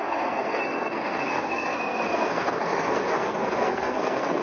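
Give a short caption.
Twin turbofan engines of a KLM Embraer E-Jet airliner at take-off power as it climbs away after lift-off.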